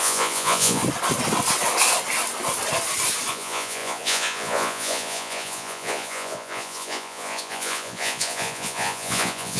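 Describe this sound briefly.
Several bullmastiffs panting and whining, eager for treats, with many short irregular sounds.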